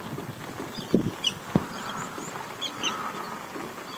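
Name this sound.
bird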